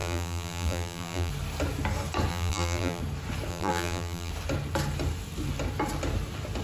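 Spatula stirring diced onions, capsicum and tomatoes frying in a non-stick wok: a low sizzle with irregular knocks and scrapes of the spatula against the pan.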